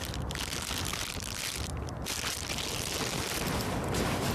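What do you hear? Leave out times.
Hands rummaging through a nylon backpack: the fabric rustles and a plastic water bottle crinkles in irregular scratchy bursts.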